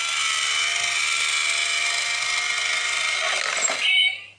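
Itazura cat coin bank's small motor-driven mechanism whirring steadily for about three and a half seconds, then a few sharp clacks as the mechanism snaps shut, followed by a brief high sound.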